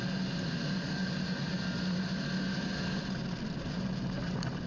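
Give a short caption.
Dirt-track race car engine running loud and steady at an even pitch, with no revving.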